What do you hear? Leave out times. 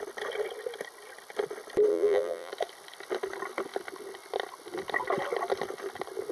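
Muffled gurgling and sloshing of water heard by a camera held underwater, swelling and fading unevenly with a few small knocks.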